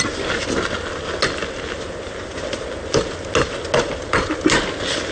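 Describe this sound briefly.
Hatchet blows into an animal's head on a wooden board: sharp, irregular chops, some in quick runs of three or four.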